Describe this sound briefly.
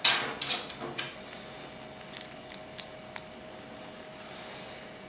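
Small plastic Lego plates clicking and rattling as they are handled and pressed together.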